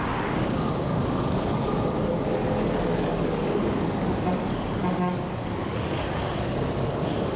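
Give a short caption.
Road traffic: a Mercedes-Benz coach pulls away with its engine note wavering up and down, over a steady roar of passing cars, trucks and motorcycles.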